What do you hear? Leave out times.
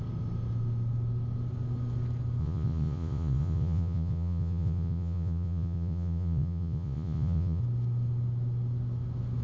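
Steady low drone of an ATR 42-600's Pratt & Whitney PW127 turboprops and six-blade propellers, heard from inside the passenger cabin in cruise flight, with a fainter steady whine above the drone.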